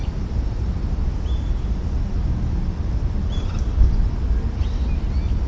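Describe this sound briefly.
Outdoor ambience: birds chirping in short, scattered calls over a steady low rumble.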